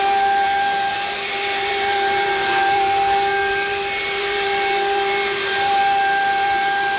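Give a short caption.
CNC router spindle whining at a steady pitch as its bit routs grooves into a door panel, with a faint cutting hiss underneath.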